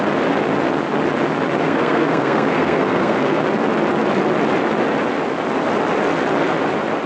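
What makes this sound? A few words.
rocket engine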